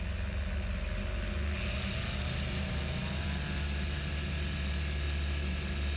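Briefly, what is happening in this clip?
Apollo Fox ultralight aeroplane's propeller engine running loud and steady through the takeoff run on grass and the climb-out.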